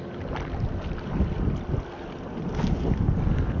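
Wind buffeting the microphone in gusts over choppy lake water, growing louder past the halfway point.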